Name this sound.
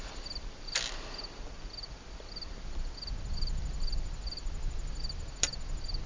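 insect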